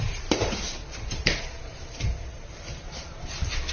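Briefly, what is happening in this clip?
Boxing gloves landing punches while sparring.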